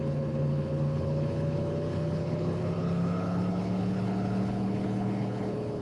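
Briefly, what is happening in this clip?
Yamaha MT-10's crossplane inline-four engine running under way, its pitch rising and falling slowly with the throttle.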